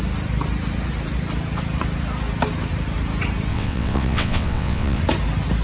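Tennis rally on a clay court: a string of sharp pops from the ball striking rackets and bouncing, the loudest about five seconds in, over a steady low rumble.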